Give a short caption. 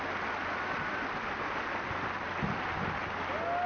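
A large audience applauding steadily for the singers at a curtain call, with scattered shouts from the crowd.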